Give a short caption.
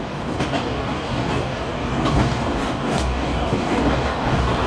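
A Kominato Railway KiHa 200 diesel railcar running, heard from inside the car.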